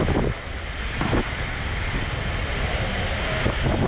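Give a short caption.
Steady wind buffeting on the microphone of a camera riding on a road bicycle at about 23 km/h, a dense low rumble with a few brief knocks.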